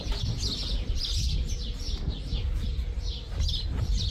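Small birds chirping: short high chirps in quick clusters, repeating throughout, over a low background rumble.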